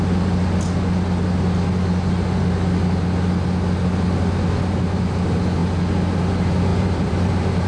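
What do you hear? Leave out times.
MARC commuter train's passenger cars rolling slowly past and coming almost to a stop, over a steady low hum from the train.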